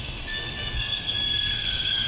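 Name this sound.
insect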